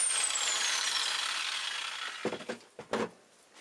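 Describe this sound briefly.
Power grinder's disc grinding the edge of a small steel knife head, a steady hissing grind with a steady hum.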